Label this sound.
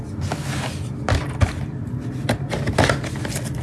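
shrink wrap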